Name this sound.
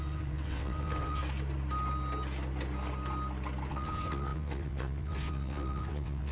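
excavator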